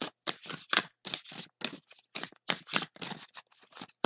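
A tarot deck being shuffled by hand: a quick run of short papery card strokes, about three a second.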